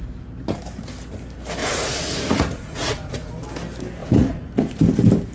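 A cardboard shipping case of trading-card boxes being opened and handled. A scraping rustle of cardboard lasts about half a second about one and a half seconds in, then a few short knocks near the end.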